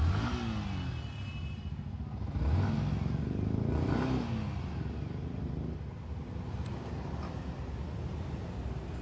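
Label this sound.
motorcycle engine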